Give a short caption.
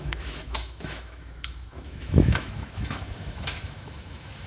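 Irregular knocks and clicks as a bicycle is handled and wheeled through a hallway, over a low rumble from the jostled handheld camera.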